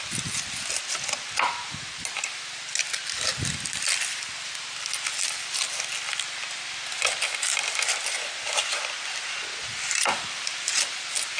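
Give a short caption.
Pork knuckle deep-frying in hot oil.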